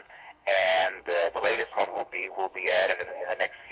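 Speech only: a man talking, with short pauses.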